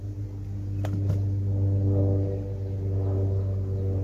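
Steady low hum of a running engine or motor, with two light clicks about a second in.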